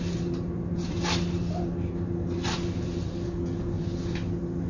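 A broom sweeping a concrete floor: short bristle swishes about one every second or so, the loudest about a second in, over a steady low hum.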